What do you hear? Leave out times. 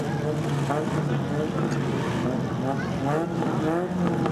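Several demolition derby cars' engines running together at idle, with repeated revs that rise and fall throughout.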